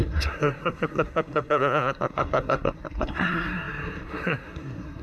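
Men laughing in a rapid run of short bursts, then a drawn-out vocal sound near the end.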